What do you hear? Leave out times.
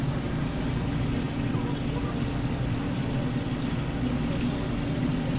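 Steady low hum and running, trickling water from live seafood tanks' pumps and aeration, under indistinct voices.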